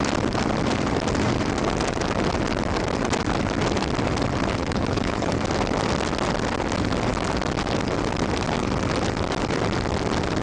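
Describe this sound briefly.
Wind rushing over the microphone of a cruiser motorcycle at highway speed, over the bike's low, steady engine drone.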